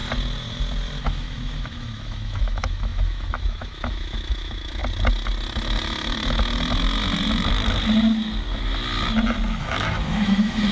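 Dirt bike engine revving up and down as it is ridden around a motocross track, under heavy wind rumble on the microphone, with scattered sharp ticks.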